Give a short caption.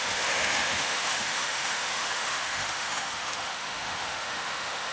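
Lionel O-gauge LionChief Hogwarts Express train running on FasTrack.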